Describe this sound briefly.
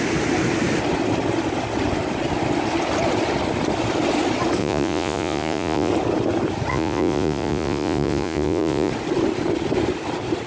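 Sea surf and seawater washing over a rocky shore and tide pools.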